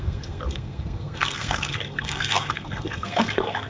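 A hooked redfish splashes and thrashes at the surface beside the boat as a landing net is pushed into the water under it. Water splashes and patters, busier from about one and a half seconds in.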